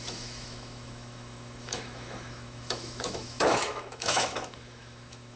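Ratchet strap being released from tension: a few sharp metallic clicks from the ratchet buckle, the loudest a snap just under three and a half seconds in as the strap lets go.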